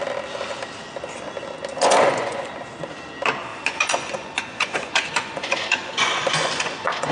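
A screwdriver clicking and scraping against the metal clamp and fitting of a coolant hose as it is prised loose, with a brief louder scrape just before 2 seconds in and a quick run of sharp clicks after that.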